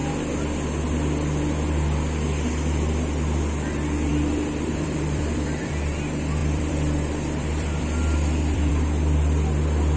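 Steady low hum and rumble inside a passenger train coach, even throughout with no sudden events.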